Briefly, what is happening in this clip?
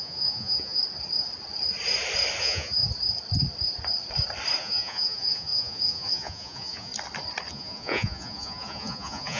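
Insects chirping in a faint, steady, high pulsing trill.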